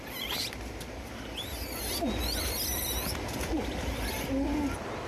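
A young monkey's high-pitched squeaky calls: a loud one right at the start, then softer wavering squeaks in the middle.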